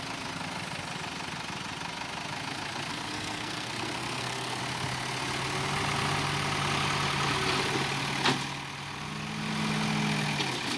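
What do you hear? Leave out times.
Diesel engines of a Case backhoe loader and a Swaraj farm tractor running and revving under load as the loader bucket shoves a stuck tipper trolley, the engine note rising and falling.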